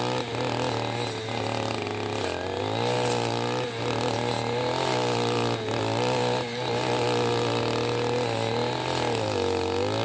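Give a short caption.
Backpack brush cutter engine running as its blade cuts through thick grass, the engine speed rising and falling repeatedly.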